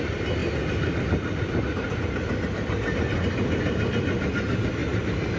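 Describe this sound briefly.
Freight train of double-deck car-carrier wagons rolling past: a steady rumble and rattle of wheels on rails.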